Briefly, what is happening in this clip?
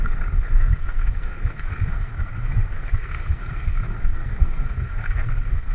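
Mountain bike riding over a dirt trail, picked up by a chest-mounted action camera: a steady jolting low rumble from the tyres and bumps, with small rattles and clicks and a steady faint hum above it.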